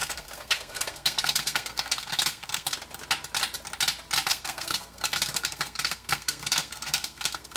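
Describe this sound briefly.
Kettle corn popping hard in a popcorn machine's heated kettle.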